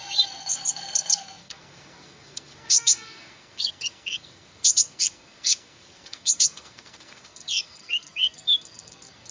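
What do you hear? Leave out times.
Male Van Hasselt's sunbird (kolibri ninja, green-crowned type) singing: rapid, high, thin chirps, ticks and short trills in spells with brief gaps.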